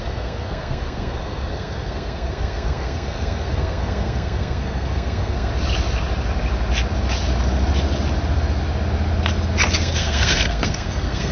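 Low, fluttering rumble of wind buffeting the microphone, swelling in the middle and easing near the end, with the crinkle and rustle of a paper leaflet being handled from about five and a half seconds in.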